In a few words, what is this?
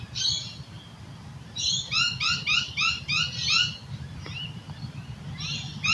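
currawong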